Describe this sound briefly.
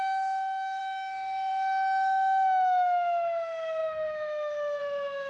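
Federal Signal 2001-SRN rotating electromechanical warning siren sounding a steady single-tone alert signal for a test, swelling and fading as the horn turns.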